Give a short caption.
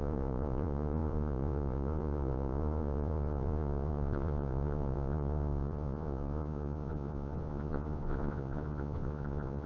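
Semi-truck's diesel engine droning with road noise, heard from inside the cab as the truck drives through town.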